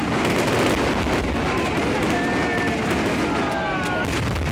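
Aerial fireworks going off in quick succession: a dense, unbroken run of bangs and crackling over a deep rumble.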